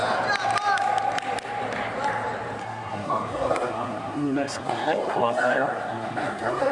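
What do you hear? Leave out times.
Voices calling out across a gymnasium during a wrestling bout.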